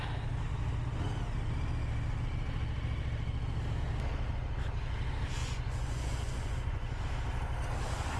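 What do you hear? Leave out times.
Motorcycle engine running as the bike is ridden, with a steady low rumble of wind noise over the bike-mounted camera's microphone.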